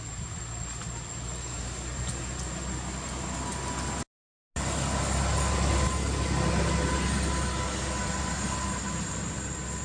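A steady low engine rumble, like a vehicle running close by. The sound drops out completely for about half a second about four seconds in, and the rumble is louder just after.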